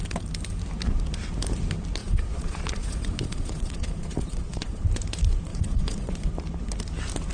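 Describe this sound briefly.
Twigs smouldering and crackling in a small Firebox Nano wood-burning stove: faint, irregular snaps and ticks as the smoky kindling starts to catch.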